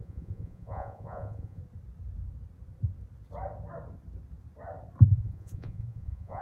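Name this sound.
animal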